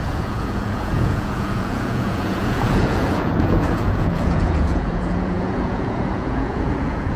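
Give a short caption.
Minibus engine running close by as it moves along the street, a low steady hum over street traffic noise.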